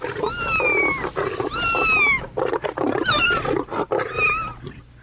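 Cat meowing over and over, about four drawn-out calls that each fall in pitch, roughly one a second.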